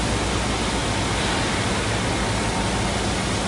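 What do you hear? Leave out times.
Plastic crate washing line and its conveyors running.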